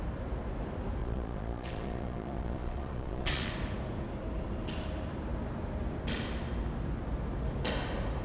Opava, Czech Republic - Walking Stick Piece for John Cage in Opava
Site specific sound piece and installation for the exhibition Na houby, curated by Martin Klimeš a tribute to John Cage 100 years birthday. About 15 walking stick are left in the exhibition at Divadelni klub and Gottfrei. I recorded my walk with one of the walking sticks in front of the club and around the Cathedral. Finally i walked in the crowd of the vernissage and left the stick there.